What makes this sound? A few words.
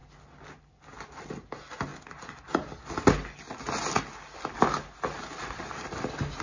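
paper towel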